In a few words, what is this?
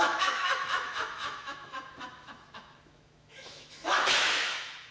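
gunshot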